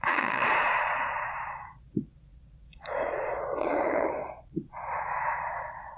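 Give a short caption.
A woman breathing softly close to a binaural dummy-head microphone: about seven slow breaths and sighs in and out.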